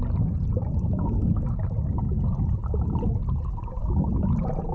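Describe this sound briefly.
Underwater sound picked up by a GoPro camera held below the surface: a steady, muffled rush and gurgle of water moving against the camera housing.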